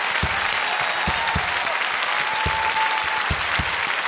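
A crowd of guests applauding, steady clapping throughout.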